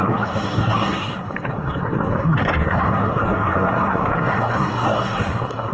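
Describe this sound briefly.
A scuba diver breathing through a regulator underwater: a short hiss on each inhale.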